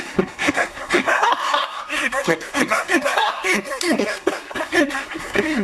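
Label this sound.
laughter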